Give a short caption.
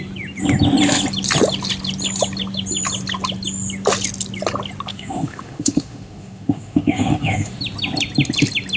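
Songbirds singing outdoors.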